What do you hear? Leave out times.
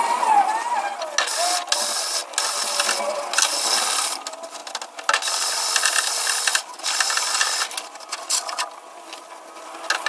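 Hand sanding the clear coat of a carbon-fibre fender with an abrasive sanding sponge and scuff pad: irregular scratchy rubbing strokes.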